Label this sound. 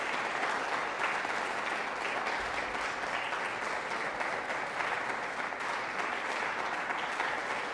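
applause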